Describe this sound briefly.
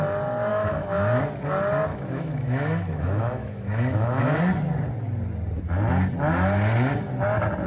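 Several compact-car demolition-derby engines revving up and down over and over, their pitches rising and falling against each other, with sharp bangs of car-on-car hits now and then.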